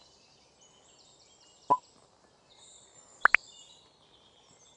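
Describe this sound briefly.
Small hand-work noises on a workbench: a few short bursts of noise.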